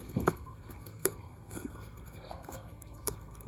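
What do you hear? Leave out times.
Plastic shrink-wrap being picked at and torn off a cardboard box by hand: scattered crackles and crinkling clicks.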